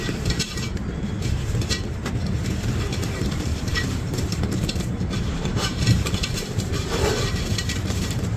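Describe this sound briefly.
Dry, stony sand-cement crumbles crushed and rubbed between bare hands: a dense, continuous gritty crunching and crackling as grains and dust spill onto the floor and into an unglazed clay pot.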